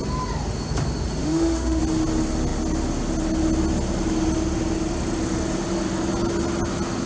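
A motor running steadily over a low rumble, with a steady hum that comes in about one and a half seconds in.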